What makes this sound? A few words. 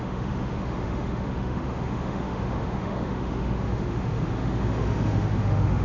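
diesel engine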